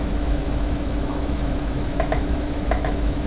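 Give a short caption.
Five soft, sparse computer mouse clicks, each a quick double tick, over a steady low hum.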